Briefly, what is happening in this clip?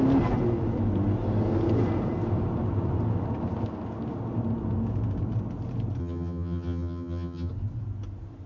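Audi S3 8P's turbocharged 2.0-litre four-cylinder, fitted with a Revo induction kit, accelerating on the road.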